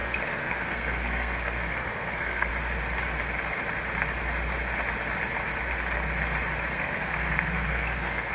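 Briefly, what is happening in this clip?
Meditation soundscape: a steady rushing, water-like noise over a low hum that pulses in a slow, regular beat, with faint low tones rising out of it now and then.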